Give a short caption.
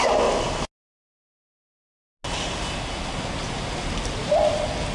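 Steady noise of a rainstorm over a flooded street.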